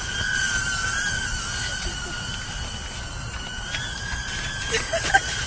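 Propellers of a HoverAir X1 palm-sized follow-me drone whining steadily in flight, a high pitch with a fainter higher tone above it, wavering slightly as it tracks a running person.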